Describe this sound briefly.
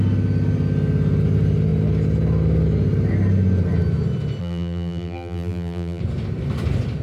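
City bus engine and drivetrain heard from inside the bus as it pulls away and accelerates.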